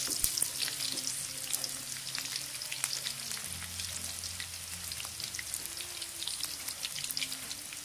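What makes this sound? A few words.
frying food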